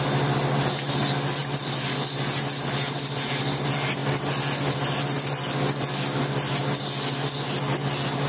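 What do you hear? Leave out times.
Small bench-mounted circular saw running with a steady hum while slate strips are fed through the blade and cut into slate pencils, with a continuous hiss of stone being cut.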